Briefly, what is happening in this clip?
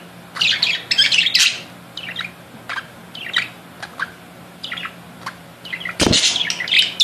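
A flock of English and Australian budgerigars chattering: rapid high chirps, warbles and short squawks with hardly a pause. Three sharp knocks break in.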